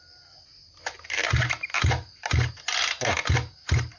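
Mitsubishi TL33 33cc two-stroke brush cutter being pull-started: the recoil starter is yanked and the engine turns over in a run of uneven thumps, about two a second, beginning about a second in.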